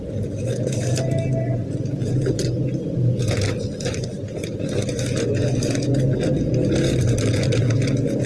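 Plastic courier mailer bag rustling and crinkling as it is handled and opened by hand, in short irregular crackles, over a steady low hum.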